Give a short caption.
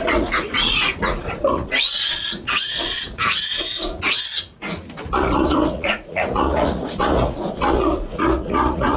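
Pietrain-cross piglets squealing and grunting in rapid, repeated cries while being held up by the hind legs for iron injections.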